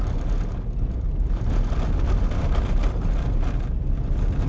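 Inside a four-wheel-drive on a corrugated dirt road: a steady heavy rumble of tyres and engine, with constant rattling and knocking from the car jolting over the corrugations.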